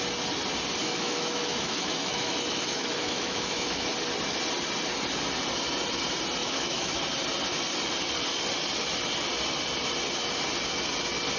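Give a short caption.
Steady loud whine and rush of the machinery powering a Boeing 747 landing-gear retraction test on the ground, with several high tones held throughout.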